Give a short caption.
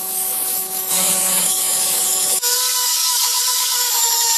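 A handheld rotary tool with a sanding drum running and grinding a cast brass knuckle guard.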